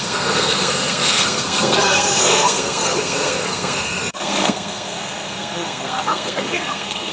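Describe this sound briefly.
Steady low engine drone of vehicles running at the scene, with scattered voices of onlookers talking over it.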